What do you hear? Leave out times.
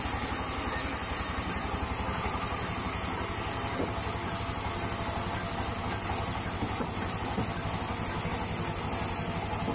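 Sawmill band saw running steadily, its blade cutting lengthwise through round logs fed along the table.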